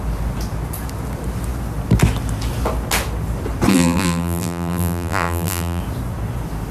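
Scattered sharp knocks and clicks over a steady low room hum, the two loudest about two and four seconds in: classroom handling noises such as desks, chairs and objects being set down.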